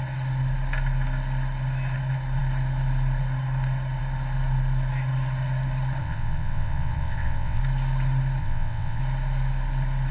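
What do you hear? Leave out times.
Motorboat engine running at a steady speed, a constant low drone with no change in pitch.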